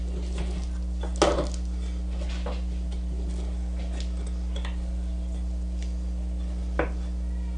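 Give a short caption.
Wooden end-grain blocks being knocked into place in a clamped cutting-board glue-up.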